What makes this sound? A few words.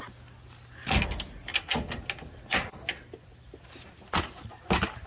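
chicken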